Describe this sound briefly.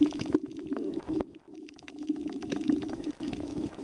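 Underwater sound picked up by a camera below the surface over a coral reef: a dense, steady crackle of fine clicks over a low rumble of moving water.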